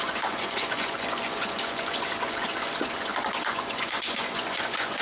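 Water trickling steadily, with irregular short clicks and scratches that come thickest about three and a half to five seconds in: a toothbrush scrubbing algae off the glass window of an SM100 algae scrubber.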